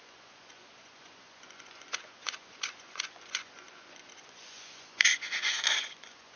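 A glitter globe desk clock being handled: five quick light clicks, about three a second, then a louder short clatter of knocks as it is set down on a cloth-covered table.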